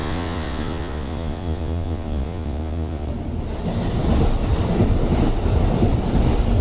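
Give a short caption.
Electric commuter train pulling away.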